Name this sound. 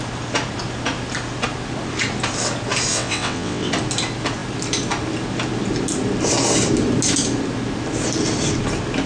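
chopsticks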